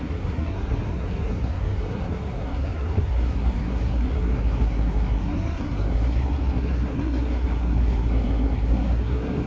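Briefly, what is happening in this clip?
Scania K320UB city bus running under way, its rear-mounted Scania DC9 five-cylinder diesel engine and ZF Ecolife automatic gearbox heard from inside the cabin, with a faint whine that rises and falls.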